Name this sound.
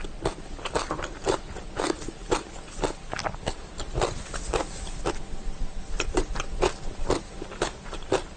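chewing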